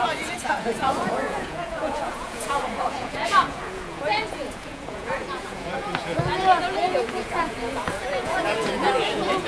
Imperor Secretary Gradens, Suzhou, general ambients and tour guides with megaphones